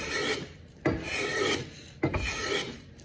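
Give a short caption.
A small hand plane taking repeated shaving strokes along a wooden handle blank.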